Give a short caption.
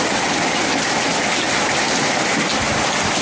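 Steady rain falling, a dense even hiss with many small sharp ticks of individual drops striking surfaces.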